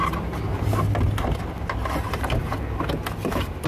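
Scattered plastic clicks and knocks from the air-conditioning vent assembly being worked free and lifted out of a 2007 Acura TL's dashboard, the sharpest knock about two and a half seconds in. A low steady hum runs underneath.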